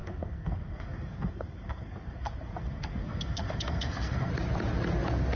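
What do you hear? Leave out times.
Several horses' hooves clip-clopping on brick paving.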